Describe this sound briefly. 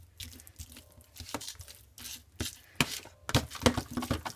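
A fork mashing hard-boiled eggs in a plastic tub: irregular clicks and short scrapes as the fork strikes and drags against the container.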